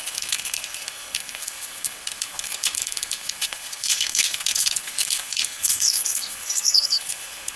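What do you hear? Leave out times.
Clicks, rattles and scraping of an LCD monitor's plastic casing and metal chassis being handled and fitted back together, in short clusters with quieter gaps between.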